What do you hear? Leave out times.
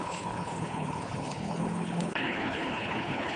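Jet airliners on landing approach passing low overhead. First an Airbus A320-200's engines fade after it passes.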